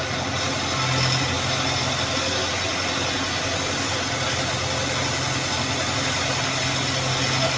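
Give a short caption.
Diesel engine of a CASE backhoe loader running while it digs.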